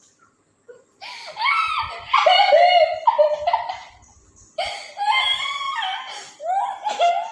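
A girl laughing hard in two long bouts, the first starting about a second in and the second about five seconds in.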